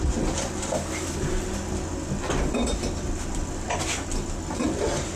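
A dog eating snow from a bowl on a tile floor: a handful of short clinks and knocks as the bowl moves on the tiles while it eats.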